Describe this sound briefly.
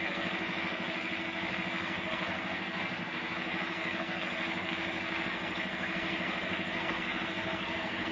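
Forklift engine running steadily at an even speed.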